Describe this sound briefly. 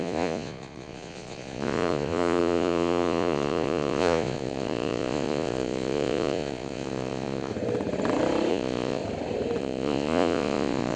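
Dirt bike engine being ridden on a rough trail, revving up and down with the throttle, along with knocks and rattles from the bumps.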